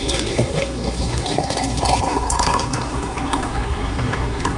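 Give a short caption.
Boiling water poured in a steady stream from a plastic pitcher into a glass canning jar of berries and sugar, filling it.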